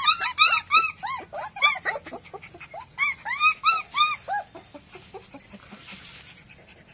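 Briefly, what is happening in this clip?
German Shepherd puppies, about four weeks old, whimpering.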